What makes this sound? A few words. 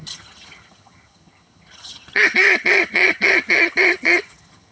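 duck call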